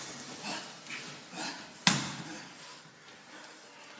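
Grappling bodies on a mat: one sharp slap of an impact about two seconds in, with quieter scuffing of skin and limbs on the mat around it.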